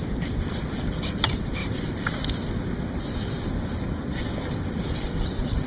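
Steady low wind rumble on the microphone, with a few faint clicks and taps as pliers and a landing net are handled in a kayak.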